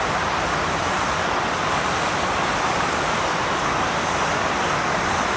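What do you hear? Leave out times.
Steady rushing hiss of fountain jets spraying up from a lake and splashing back onto the water, holding an even level throughout.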